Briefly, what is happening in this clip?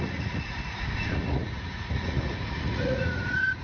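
A 7.25-inch gauge coal-fired Clishay beam-engine live steam locomotive running past with its ride car, exhaust beats and wheel clatter going steadily.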